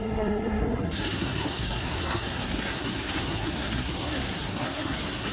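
Steady splashing of running water from a public fountain, with faint voices. About a second in, a low steady hum with evenly spaced tones cuts off abruptly.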